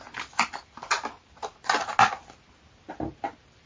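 Light clicks and taps from a small glass perfume bottle and its packaging being handled, the sharpest click about two seconds in.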